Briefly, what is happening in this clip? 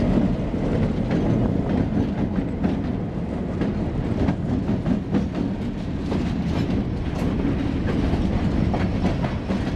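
Slow freight train rolling past at close range: a steady rumble of steel wheels on rail, with clicking and clacking as the cars' wheels cross the rail joints.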